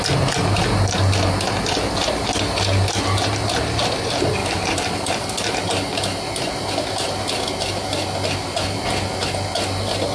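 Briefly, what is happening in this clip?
Irregular light metallic clicks and ticks from a hand tool worked on the shaft end of a Myers 2C200 pump's electric motor.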